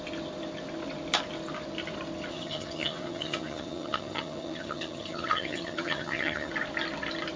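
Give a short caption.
Water poured from a small glass measuring jug into a drink-powder sachet, trickling and dripping.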